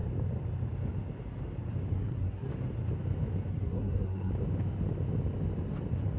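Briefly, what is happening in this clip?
Suzuki GS500F's parallel-twin engine running at a steady cruise while riding, with wind rushing over the helmet-mounted microphone.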